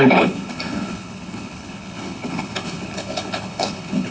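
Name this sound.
clicks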